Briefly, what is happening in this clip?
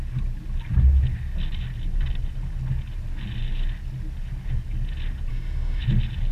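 Wind rumbling on the microphone and choppy water lapping against a small boat's hull. A few knocks on the boat are heard.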